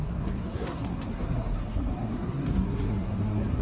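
Tour bus engine running with road noise as the bus drives along, heard from on board, with a few light clicks or rattles in the first second or two.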